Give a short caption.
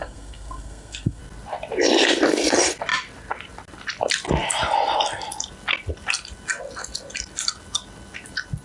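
Close-miked eating of spicy instant noodles in red soup: chewing and slurping.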